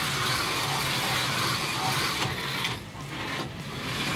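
Two Carrera slot cars running around a plastic track: the steady whir of their small electric motors and the rattle of the cars in the slots. A sharp click comes a little under three seconds in, and the sound drops for about a second before picking back up.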